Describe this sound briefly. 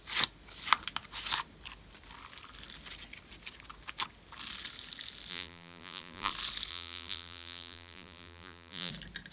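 Hands squishing, pressing and stretching slime and soft clay.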